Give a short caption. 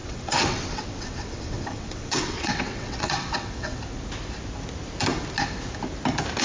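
Pliers and a steel spring clicking and scraping against the parking brake shoes and adjuster as the adjuster spring is hooked into place.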